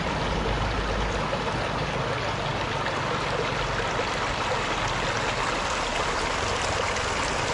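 Shallow river flowing and rippling over a bed of stones and pebbles, a steady rush of water.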